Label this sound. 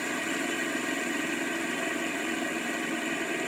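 fidget spinner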